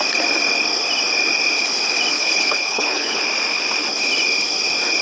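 Night chorus of crickets trilling steadily, with a second insect chirping in short double notes about once a second. A couple of faint clicks come about three seconds in.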